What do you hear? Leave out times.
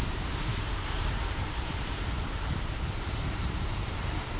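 A car driving along a road, with steady road noise and wind buffeting the camera's microphone in a low, continuous rumble.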